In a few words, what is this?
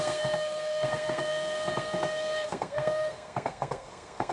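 train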